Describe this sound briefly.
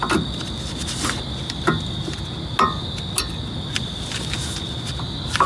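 Brake pads and their metal clips clicking and clinking against the caliper bracket as they are worked into place on a Kia Soul's front brake.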